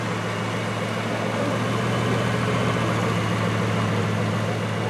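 Bugatti Veyron's quad-turbocharged 8.0-litre W16 engine running at idle as the car creeps forward at walking pace, a steady low hum.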